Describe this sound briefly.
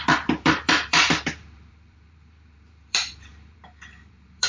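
Knocking on an upturned ceramic mixing bowl to get thick chocolate cake batter out into the tin.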